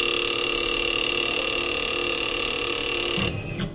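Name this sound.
CNC router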